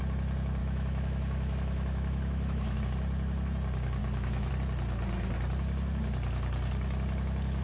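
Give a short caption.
Excavator engine running steadily while the bucket digs into dirt and gravel.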